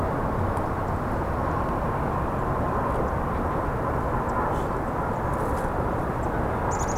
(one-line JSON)
{"title": "Big Rivers Regional Trailhead", "date": "2022-03-17 15:45:00", "description": "Recorded at the trailhead for the Big Rivers Regional Trail. This spot overlooks the Minnesota River and is under the arrival path for runways 30L and 30R at Minneapolis/St Paul International Airport. Landing planes as well as wildlife and road noise from nearby I-494 can be heard.", "latitude": "44.87", "longitude": "-93.17", "altitude": "242", "timezone": "America/Chicago"}